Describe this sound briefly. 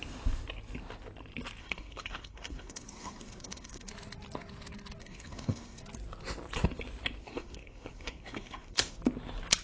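Close-miked eating sounds.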